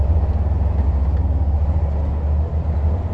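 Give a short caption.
Heavy diesel earthmoving machinery running with a steady deep rumble, with one short knock late on.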